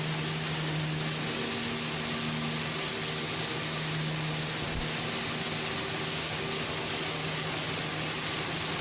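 A liquid-manure tanker spraying slurry: a steady rush of spraying liquid over the even hum of the engine driving it, with one short knock about four and a half seconds in.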